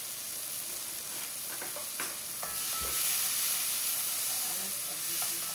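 Chopped onion, cherry tomatoes and pimento peppers sizzling in hot avocado oil in a very hot pot, with a few knocks of a stirring utensil against the pot about one and a half seconds in. The sizzle gets louder a little past halfway.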